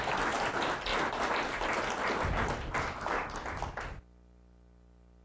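Audience applauding, cutting off suddenly about three and a half seconds in; near silence with a faint steady hum follows.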